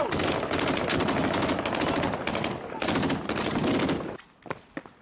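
Dense, rapid automatic gunfire from several weapons at once, a continuous battle barrage that cuts off abruptly about four seconds in, leaving a few faint clicks.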